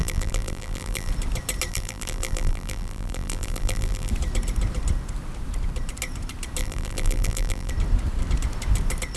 St Bartholowmews Church, Newbiggin-by-the-Sea, UK - Pinging flagpole ...
Pinging flagpole ... St Bartholowmews church yard ... Newbiggin ... open lavaliers clipped to sandwich box ... background noise from blustery wind ... voices ...
September 2017